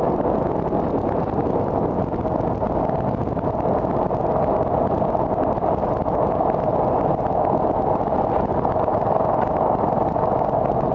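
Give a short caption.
Steady road and engine noise of a car being driven at an even pace, with a faint constant hum.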